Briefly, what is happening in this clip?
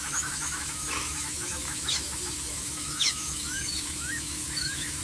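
Many small birds chirping and calling over one another, a dense scatter of short high notes and quick downward whistles, over a faint steady low hum.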